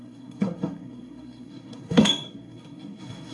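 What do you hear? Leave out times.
Handling clatter at a glass reptile enclosure on a wire shelving rack.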